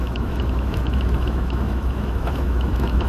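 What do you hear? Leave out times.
Steady low rumble and road noise of a moving car, picked up by a dashcam microphone, with faint ticking above it.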